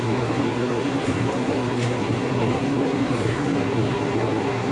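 Steady whirring hum of an electric fan, with a few faint light clicks.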